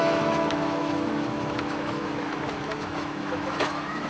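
A held chord of steady tones rings on quietly and slowly fades, with a few faint clicks.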